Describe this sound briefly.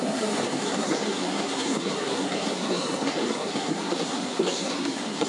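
Passenger train coaches running along the track, heard from the coach doorway: a steady rumble of steel wheels on rail, broken by frequent clicks and clacks as the wheels pass over rail joints.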